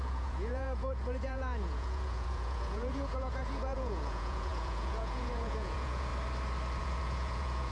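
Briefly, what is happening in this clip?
A fishing boat's engine running steadily as the boat cruises, with water rushing past the hull.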